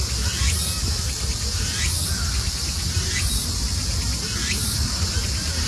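Outdoor insect ambience: a steady high buzzing, with a short rising chirp repeated every second or so, over a steady low rumble.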